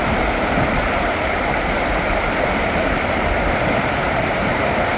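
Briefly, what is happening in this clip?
Steady rush of a river running over rocky rapids, an even wash of water.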